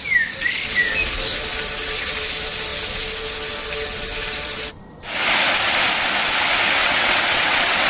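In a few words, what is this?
stream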